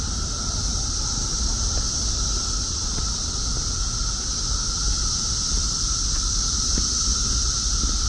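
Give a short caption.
Brood X periodical cicadas in a massed chorus.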